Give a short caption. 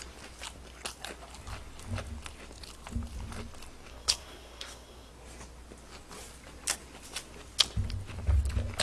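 A person biting and chewing crispy fried chicken close to the microphone: scattered sharp crunches and clicks, with a few low thumps.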